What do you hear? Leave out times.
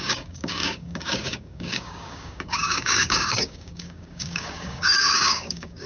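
A hand tool scraping old paint and timber on a wooden boat's hull in short repeated strokes, some with a faint metallic ring.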